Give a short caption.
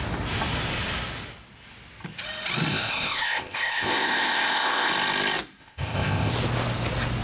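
Cordless impact driver driving screws into pressure-treated lumber.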